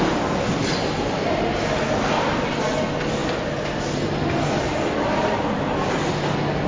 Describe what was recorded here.
Inside the Ribeira Market, people, space resonance, vegetables and food chopping